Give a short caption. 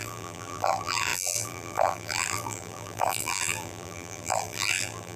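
Kitchen knife dicing cucumber on a cutting board.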